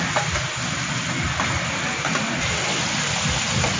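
Chicken pieces deep-frying in a large stainless steel fryer of hot oil: a steady sizzling hiss with scattered small pops.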